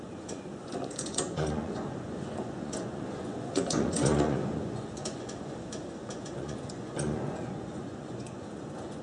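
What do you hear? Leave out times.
Click-type torque wrench with a 22 mm socket being worked on a small engine's flywheel nut: scattered clicks and clunks of the ratchet and metal-on-metal handling.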